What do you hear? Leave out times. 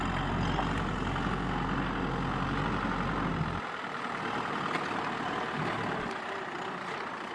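Kubota M6040SU tractor's four-cylinder diesel engine running under load as the tractor churns through deep mud, growing steadily louder as it comes close.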